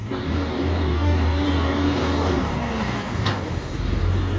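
Truck passing close by with its engine running loud, a low steady hum whose pitch falls about two and a half seconds in. There is a sharp click about three and a half seconds in.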